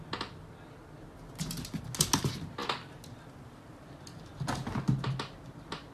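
A cat's paws and claws clicking and skittering on a hard wood-look floor as it runs, in quick rattling clusters about one and a half seconds in and again about four and a half seconds in.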